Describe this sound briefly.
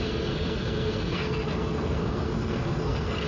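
Hokuriku Juki Kogyo narrow-gauge diesel locomotive running slowly, its engine giving a steady hum under irregular clicking and clattering from the wheels on the track.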